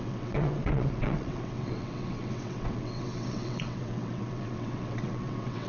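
Lower front panel of a Frigidaire washer-dryer combination unit being pushed back into place. It gives three short knocks and clicks in the first second and a half as it seats on its clips, then only a steady low hum remains.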